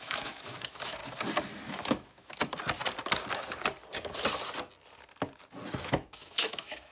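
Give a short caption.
Cardboard and clear plastic packaging of a trading card collection box being opened by hand: irregular crinkling, tearing and rustling with many sharp crackles.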